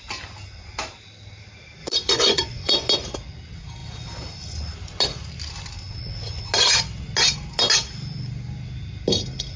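Metal spatula scraping and knocking against a steel kadhai, clearing out cooked rice-flour dough that had stuck to the pan and was loosened by setting it back on the fire. Irregular sharp clinks and short scrapes of steel on steel, some in quick bunches, as the dough is knocked off onto a steel plate.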